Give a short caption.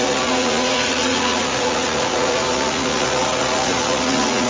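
Engine powering a horse-drawn New Holland 717 forage harvester running steadily as it chops corn, a steady drone with a clear pitch.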